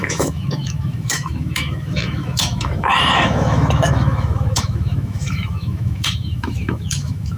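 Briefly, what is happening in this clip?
Close-up eating of watermelon: juicy bites and slurps several times, with many small wet chewing clicks between them. Faint bird chirps in the background over a steady low hum.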